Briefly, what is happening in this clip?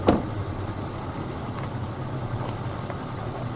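A car's engine idling steadily.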